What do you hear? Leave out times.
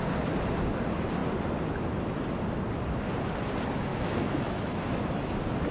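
Loud, steady rush of whitewater rapids with wind buffeting the microphone.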